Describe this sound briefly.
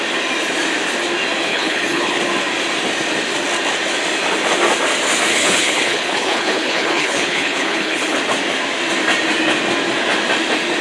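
Empty covered hopper cars of a freight grain train rolling past.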